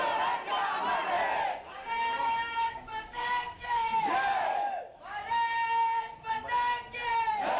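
Protest crowd chanting slogans in call and response, loud throughout: long, held shouted calls alternate with the crowd shouting back together, three times over.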